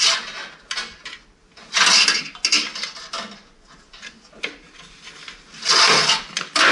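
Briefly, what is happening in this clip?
Hands working a wire through a truck's engine bay: irregular rustling, scraping and small metallic clinks and knocks as the wire is pulled and fed into place.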